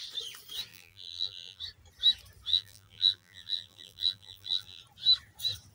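A bird repeating a short, high chirp over and over, evenly, about two notes a second.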